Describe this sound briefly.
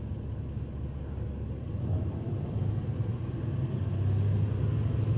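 Interior of a 2012 NABI 40-SFW transit bus under way: steady rumble of its Cummins ISL9 diesel engine and the road, with a few sharp rattles or clicks.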